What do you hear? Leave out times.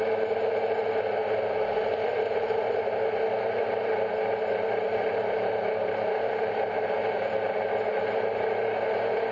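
Quadcopter's electric motors and propellers whining steadily, picked up close by the camera on the drone.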